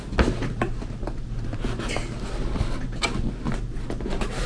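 Cardboard gift boxes being folded and assembled by hand: scattered short rustles, scrapes and taps of stiff card flaps being creased and tucked.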